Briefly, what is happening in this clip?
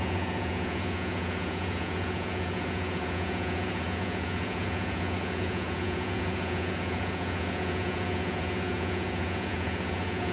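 John Deere 6068HFG85 six-cylinder diesel of an MTU DS180 generator set running steadily at 1800 rpm under about a 180 kW load, a low, even drone.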